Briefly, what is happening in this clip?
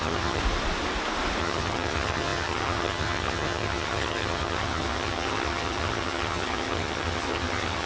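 Fast-flowing river rushing steadily, an even water noise with no break.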